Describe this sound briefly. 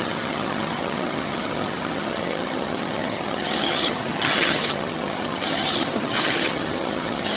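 PONSSE Ergo forest harvester running steadily, its engine and hydraulics giving a constant hum with several held tones.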